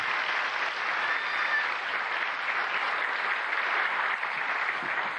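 Studio audience applauding steadily, a dense even clapping that drops off suddenly at the very end.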